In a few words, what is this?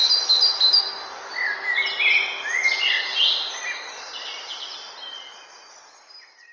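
bird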